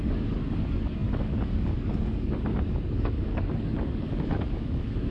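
Wind buffeting the microphone on the open deck of a passenger ferry under way, over the steady low rumble of the boat's engine and the rush of its churning wake, with brief crackles of wind on the microphone.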